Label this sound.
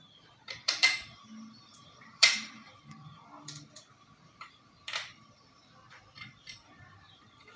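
plastic pipe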